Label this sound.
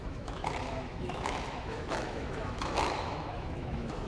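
squash ball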